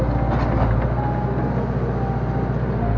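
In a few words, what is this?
backhoe loader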